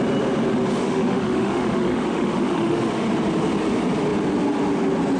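Steady hum and rush of a Keikyu electric train standing at the platform with its doors open, its onboard equipment running, mixed with the station's echoing ambience.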